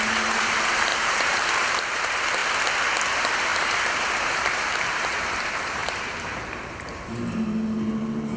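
Audience applauding, fading away about seven seconds in as two acoustic guitars begin playing.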